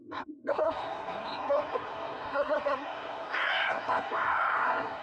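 Men shouting short, repeated calls in quick groups of two or three, then a longer held shout, over steady stadium crowd noise. Two sharp knocks near the end.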